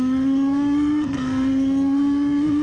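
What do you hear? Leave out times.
Ligier JS53 Evo3 sports prototype's engine heard from the cockpit under race power: the revs climb and drop sharply at each upshift, and sag and rise again through the slower corners.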